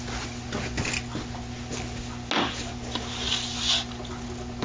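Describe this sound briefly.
Interlocking 8 mm laminate floor planks being laid.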